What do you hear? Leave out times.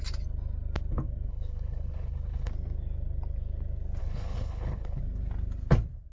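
Steady low rumble of a van on the move, heard from inside its passenger cabin.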